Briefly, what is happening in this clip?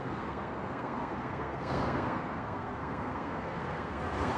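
City street traffic: cars and buses passing steadily.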